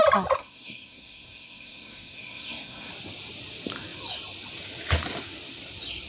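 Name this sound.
turkey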